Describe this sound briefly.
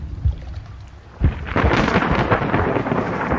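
Pairs of low thumps like a heartbeat.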